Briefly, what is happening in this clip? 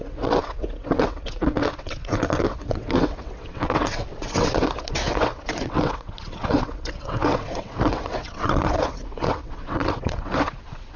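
Ice chunks coated in matcha powder and sesame seeds crunched and chewed close up: a constant run of sharp, brittle crunches.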